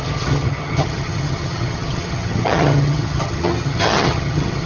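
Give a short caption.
Steady low hum and a water-like hiss, like kitchen ventilation and running water.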